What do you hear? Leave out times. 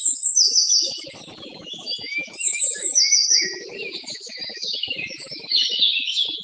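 Songbirds singing and chirping: a steady run of short high chirps and quick repeated trills, one after another with brief gaps.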